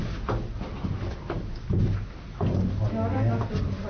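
Footsteps climbing brick stairs, a few irregular knocks, with low voices in the background.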